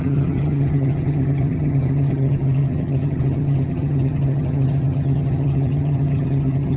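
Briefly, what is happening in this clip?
Cammed 331 cubic-inch small-block Ford stroker V8 (Comp XE274HR cam, short-tube headers, H-pipe with Flowmaster mufflers) idling steadily, giving a classic cammed pushrod exhaust sound.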